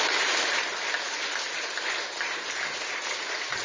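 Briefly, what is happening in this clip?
Audience applauding, a dense steady clapping of many hands.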